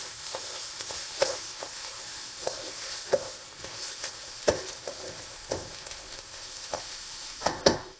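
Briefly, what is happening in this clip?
Diced red onion and garlic sizzling in hot oil in a nonstick pan, stirred with a wooden spatula.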